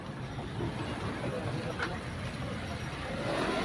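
Steady motor-vehicle rumble, rising a little in loudness near the end.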